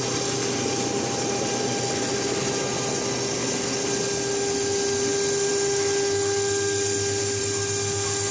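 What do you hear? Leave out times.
CNC router's 3 kW water-cooled spindle running with a steady whine as the bit cuts through fibreboard.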